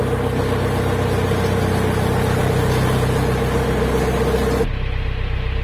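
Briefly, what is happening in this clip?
Narrowboat engine running steadily under way, a low drone with a steady hum on top.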